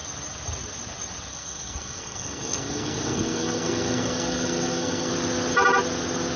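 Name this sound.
motor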